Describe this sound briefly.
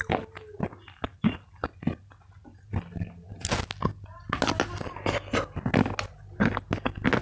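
Close-miked biting and chewing of a brittle white chalk-like stick.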